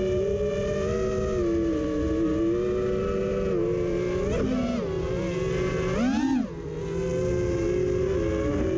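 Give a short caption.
TBS Oblivion racing quadcopter's brushless motors and propellers whining, heard from the onboard camera, their pitch wavering with the throttle.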